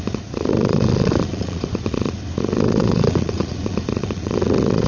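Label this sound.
cat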